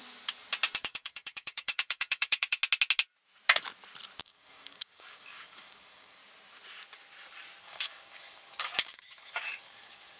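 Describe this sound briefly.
Workshop handling sounds during a dowel-and-glue assembly of 2x4 bench legs.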